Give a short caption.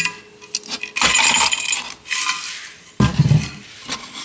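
Ice cubes rattling out of a thermos and clinking into a metal camp mug, in a few quick runs of bright clinks.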